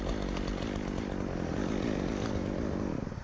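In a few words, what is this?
chainsaw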